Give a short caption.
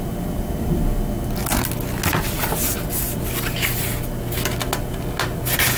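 Pages of a hardcover picture book being turned and handled.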